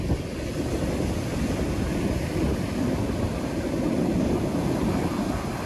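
Ocean surf breaking on a sandy beach, heavily buffeted by wind on the microphone: a steady, loud rushing with a gusty low rumble.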